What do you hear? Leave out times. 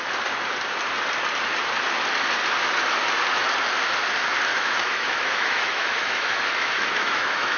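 Atlas O gauge model train, a Southern F3 diesel locomotive pulling its cars, running around a table-top track loop.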